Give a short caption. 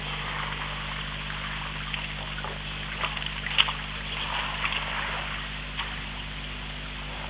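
Water trickling and splashing as African elephant bulls drink and wade in a shallow river, with irregular louder splashes.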